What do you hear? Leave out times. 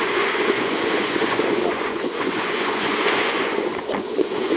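Steady rushing wind and road noise from riding an electric skateboard along a street, with wind buffeting the microphone and small crackles from the wheels on the tarmac.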